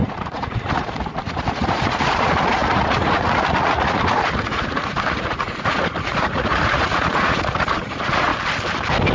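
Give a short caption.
Wind rushing over the microphone of a camera on a moving motorcycle, with the bike's road noise beneath.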